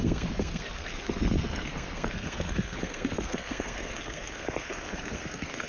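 Shallow mountain stream running and burbling over stones and rocks, a steady rush of water.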